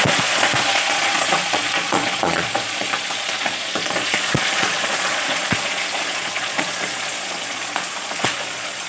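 Raw giant freshwater prawns sizzling as they are added to hot oil with mustard seeds and dried red chillies in a kadai. The sizzle is loudest at the start and slowly dies down, with sharp pops and crackles every so often.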